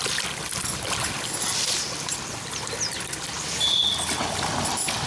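Water lapping and sloshing around swimmers and dolphins at the surface, with a short, high steady tone about four seconds in.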